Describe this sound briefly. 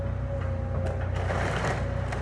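Kobelco excavator's diesel engine running steadily while its bucket breaks into the timbers of an old wooden barn.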